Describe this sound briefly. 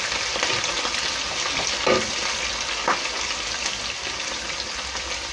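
Sliced onion sizzling as it fries in hot oil in a pan, the sizzle fading gradually, with a few sharp clicks.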